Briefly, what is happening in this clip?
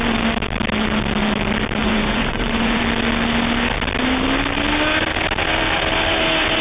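Sportbike engine heard onboard on a race track, its note climbing and falling slowly as the bike accelerates and slows, under a heavy, steady rushing noise.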